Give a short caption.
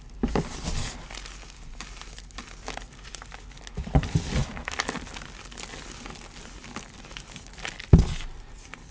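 Dyed gym chalk squeezed and crushed by hand in a tray: steady crumbly, powdery crunching.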